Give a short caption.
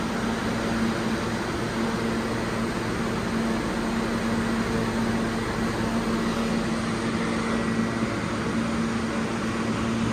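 New York City subway train standing at the platform with its doors open, its ventilation and electrical equipment giving off a steady, even hum.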